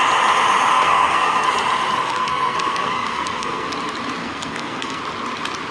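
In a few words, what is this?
model train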